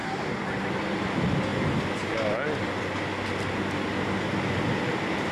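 Steady rushing wind noise on the microphone, with a low hum underneath and a faint voice briefly about two and a half seconds in.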